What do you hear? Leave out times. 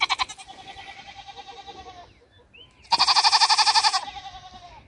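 Nigerian Dwarf goats bleating: a long wavering bleat.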